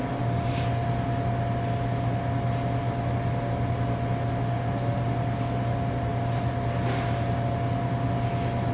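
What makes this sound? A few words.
hum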